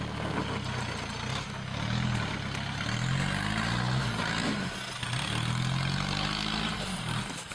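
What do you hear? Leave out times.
Modified off-road 4x4's engine revving up and down repeatedly under load as it climbs a steep rutted dirt track, with several sharp louder surges.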